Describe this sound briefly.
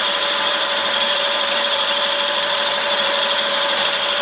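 Sieg milling machine spindle running while a cutter counterbores a hole in a metal block, a steady hum with a high whine over the scraping of the cut.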